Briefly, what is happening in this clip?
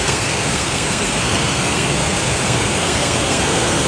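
Steady rushing noise of a waterfall and its stream, even and unbroken.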